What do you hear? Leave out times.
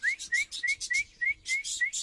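Small parrots chirping and whistling: scattered high chirps, a few falling whistled notes.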